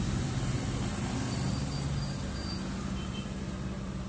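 A motor running steadily, a low, even hum.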